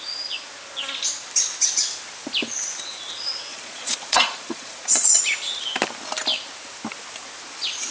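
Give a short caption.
Large cleaver-style kitchen knife chopping carrot on a wooden board.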